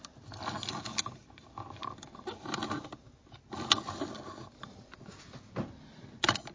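Small die-cast Hot Wheels Chevy Blazer toy cars being handled and moved on a tabletop: scattered light clicks and scrapes, with a sharper click about six and a half seconds in.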